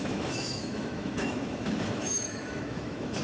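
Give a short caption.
Intermodal freight train's cars rolling past at close range: a steady rumble and clatter of wheels on rail.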